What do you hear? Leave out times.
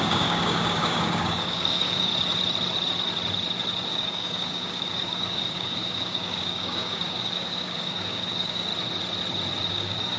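Metal lathe running and cutting, its tool turning down a cylindrical blank for a new camshaft bush: a steady machine hum, opening with a sharp click.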